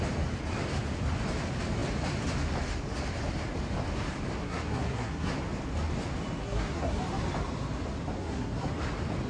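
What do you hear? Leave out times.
R42 subway cars rolling along the platform: a steady low rumble of wheels on rail, with a rapid run of clicks as the wheels cross rail joints.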